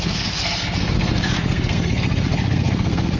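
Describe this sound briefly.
Engine-driven circular saw bench ripping a teak log.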